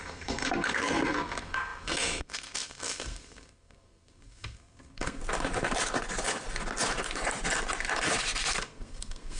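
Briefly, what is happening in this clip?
Close-up sounds of snack packaging being opened and handled: a clear plastic tub of nuts opened, and plastic wrappers crinkling and tearing in repeated bursts.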